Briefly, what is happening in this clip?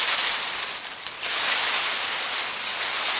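Miscanthus grass rustling in the wind.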